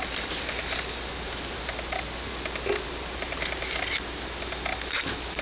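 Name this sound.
camera handling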